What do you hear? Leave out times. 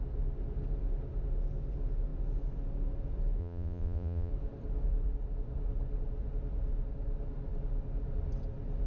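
Steady engine and road rumble heard inside a moving Ford's cabin, with a faint hum that drifts a little in pitch.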